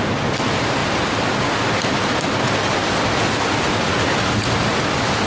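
Steady rush of ocean surf washing against the rocks, with a few faint clicks scattered through it.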